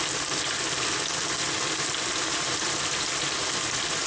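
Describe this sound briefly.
Rabbit meat with onions braising in a pan.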